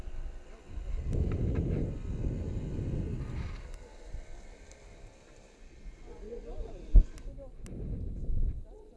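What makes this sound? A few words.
wind noise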